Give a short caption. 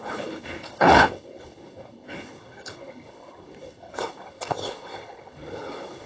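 Close-miked chewing and biting of saucy chicken legs and rice, with wet mouth clicks and smacks.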